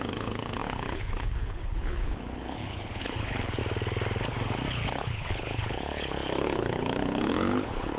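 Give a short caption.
Enduro motorcycle engines revving hard, the pitch rising and falling as the riders accelerate and ease off.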